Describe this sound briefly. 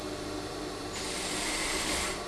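Industrial single-needle sewing machine stitching slowly in several short runs over a steady motor hum, sewing piping onto fabric.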